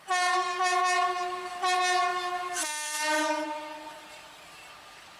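Electric locomotive's air horn sounding as the train approaches. It starts about half a second in with three blasts in quick succession, then steps down abruptly to a lower note that fades out about four and a half seconds in.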